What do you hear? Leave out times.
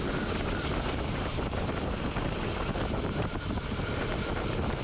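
Motorcycle riding along at road speed: the engine running steadily under heavy wind noise on the microphone.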